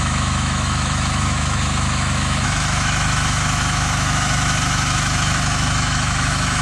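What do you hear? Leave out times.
Shanding SD12 mini excavator's engine running steadily while the machine is driven and its boom worked.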